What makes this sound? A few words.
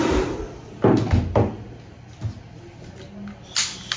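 hairdryer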